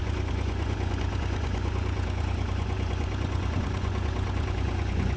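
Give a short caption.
1974 Long 350 diesel tractor engine cold-starting.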